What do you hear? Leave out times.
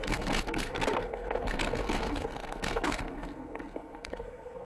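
Mountain bike rolling fast over a dirt singletrack, heard up close from the handlebars.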